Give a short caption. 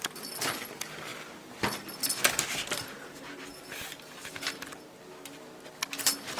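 Scottish straight kitten scuffling, scratching and pouncing on a fabric surface while chasing a feather wand toy, with light metallic clinks from the toy's clip.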